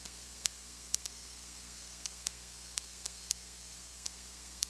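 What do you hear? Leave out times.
No game sound.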